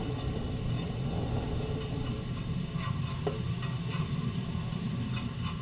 Dual contact microphone recording of a electricity pole. Wind and clanging of electrical wires can be heard resonating through the pole.